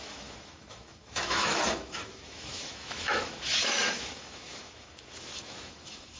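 Metal oven-compartment door and latch of a wood-burning camping stove scraping as it is opened and shut: a longer rasping scrape about a second in, then two shorter scrapes near the middle.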